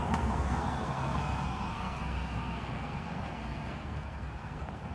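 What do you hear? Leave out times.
A car driving past on a wet road.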